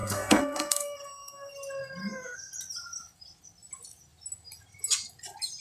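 A couple of sharp clicks, then a long, slightly falling call from an animal or bird lasting about two seconds, and another sharp click about four and a half seconds in.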